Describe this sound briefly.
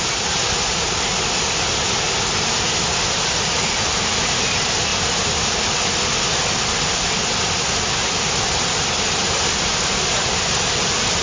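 Steady, unbroken rush of a waterfall pouring over a rock ledge, the noise of falling white water filling every pitch range at an even level.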